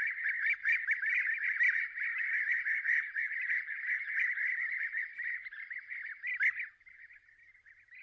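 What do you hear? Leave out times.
European bee-eaters calling.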